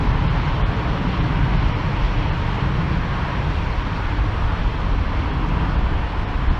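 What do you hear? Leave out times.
Strong gusty wind rumbling and buffeting on the microphone, over a steady rush of distant jet engine noise from an airliner on final approach.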